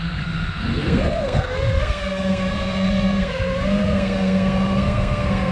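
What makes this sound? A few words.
drone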